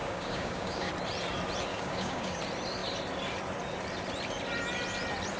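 Small birds chirping and twittering, many short high calls throughout, with a brief whistled note about five seconds in, over steady outdoor background noise.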